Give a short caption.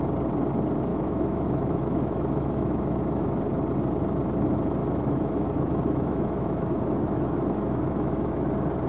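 Belarus MTZ-82 tractor's four-cylinder diesel engine running steadily under load while pulling a three-furrow mounted plough through the soil.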